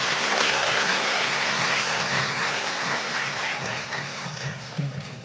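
Audience applauding, dense at first and dying away over the last few seconds.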